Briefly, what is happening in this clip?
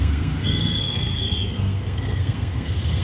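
Auto-rickshaw engine running in slow stop-and-go traffic, a steady low rumble heard from inside the open cabin.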